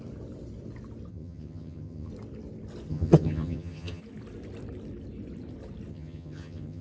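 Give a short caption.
Small waves lapping and trickling against the rocky lake shore, a steady low wash.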